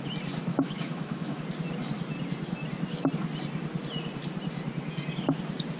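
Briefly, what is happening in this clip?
Fly line being stripped in short pulls to work a topwater popper.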